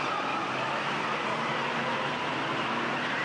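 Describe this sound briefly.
A pack of Formula 1 stock car engines running steadily around an oval track, their pitches rising and falling as the cars pass.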